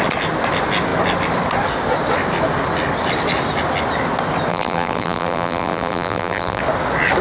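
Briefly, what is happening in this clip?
Mallard ducks calling.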